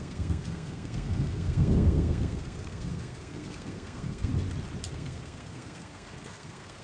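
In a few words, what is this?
river water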